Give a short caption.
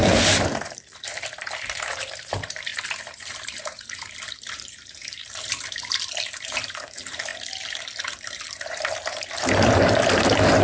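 Tap water running into a plastic basin of dry beans while a hand swishes and rubs them clean, a steady rushing splash. Before the tap comes on there are only faint scattered clicks.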